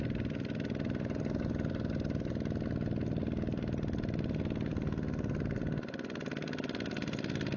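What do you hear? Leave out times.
Single-cylinder diesel engine of a Kubota RT155 walking tractor running steadily under load as it pulls a trailer of rice sacks through mud.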